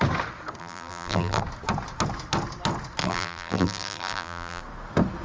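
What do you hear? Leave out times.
Claw hammer nailing a thin wood patch down onto old plank roof decking.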